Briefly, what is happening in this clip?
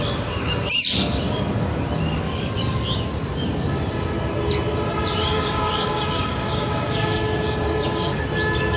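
Parakeets calling.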